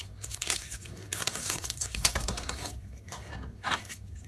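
Plastic wrapper of a pack of trading cards crinkling and tearing as it is opened by hand, in a run of short, faint crackles.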